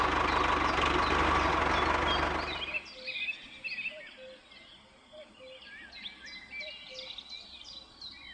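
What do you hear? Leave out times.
Small engine of a miniature walking tractor running steadily.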